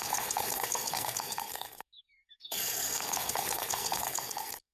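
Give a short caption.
Wet cement mix pouring and scraping from a small tin can into a miniature column form: a rapid crackly clicking and spattering.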